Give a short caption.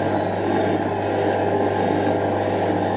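Hoover Optima OPH714D washing machine on its final spin at 250 rpm: the motor and drum run with a steady hum.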